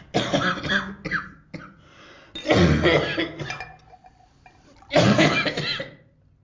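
A man coughing hard in several fits, about four bursts, as though something has caught in his throat.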